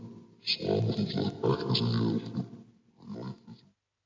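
Hell Box ghost box app on a phone speaker putting out low, garbled, voice-like fragments, grunting and unintelligible: one long stretch and a shorter one near the end.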